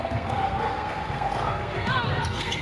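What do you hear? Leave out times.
Basketball game in a large, echoing gym: the ball bouncing and players and spectators calling out.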